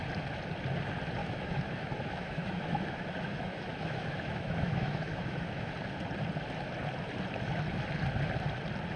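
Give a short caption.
Storm-swollen creek running high and fast, brown floodwater rushing and churning as steady whitewater, heard with the microphone just above the water surface.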